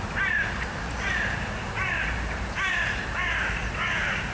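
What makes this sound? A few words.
bird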